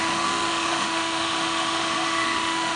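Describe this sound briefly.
14-amp electric chipper-shredder motor running with a steady whine while grinding whole bunker into chum.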